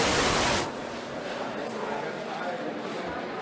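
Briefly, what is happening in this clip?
Indistinct talking and crowd chatter in a large hall.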